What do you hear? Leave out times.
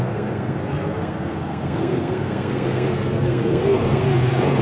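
Dirt-track race cars' V8 engines running laps on a dirt oval, a continuous loud engine note that wavers in pitch as drivers get on and off the throttle through the turns.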